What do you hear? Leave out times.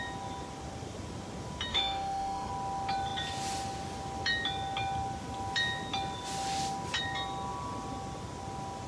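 Metal-tube wind chime ringing in the breeze.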